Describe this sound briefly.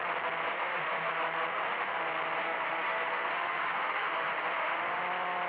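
Small electric motors and propellers of an RC craft running continuously, a steady whirring hum whose pitch wavers slowly up and down as the throttle shifts.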